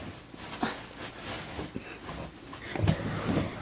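Plastic trash bag rustling and crinkling in soft, scattered bursts as it falls, a little louder about three seconds in.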